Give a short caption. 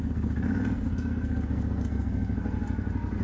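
CFMOTO CForce 1000 ATV's V-twin engine running under way.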